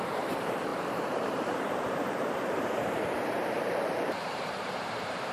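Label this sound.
stream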